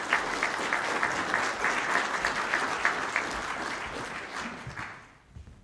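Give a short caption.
Audience applauding: a few scattered claps.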